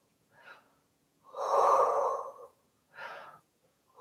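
A woman's breathing close to the microphone while she holds a back-extension stretch: two long audible out-breaths, one about one and a half seconds in and another near the end, with shorter, fainter in-breaths between them.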